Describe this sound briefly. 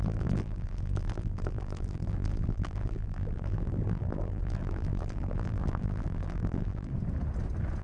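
Fatbike ridden fast over a dirt forest trail: wind buffeting the microphone in a constant low rumble, with frequent knocks and rattles as the fat tyres and frame go over roots and bumps.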